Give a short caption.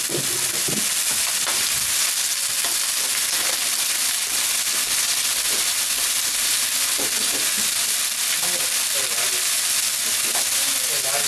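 A chicken thigh frying in oil in a frying pan, sizzling steadily, with occasional faint crackles of spatter.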